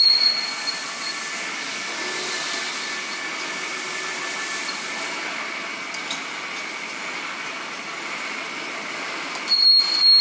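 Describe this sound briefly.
SKD-600 electric split-frame pipe cutting and beveling machine running on a steel pipe, a steady machine drone with a held whine.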